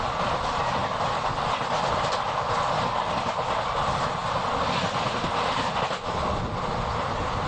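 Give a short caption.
Two trains crossing at speed: an oncoming express, hauled by an electric locomotive and drawing blue passenger coaches, rushes past close on the adjacent track, heard from the open door of a moving train. The clatter of wheels on the rails is steady and loud throughout.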